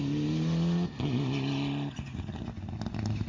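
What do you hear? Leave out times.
Rally cars' engines driven hard on a tarmac stage, revs rising and dropping through gear changes as each car passes. The sound cuts off abruptly several times, one pass giving way to the next.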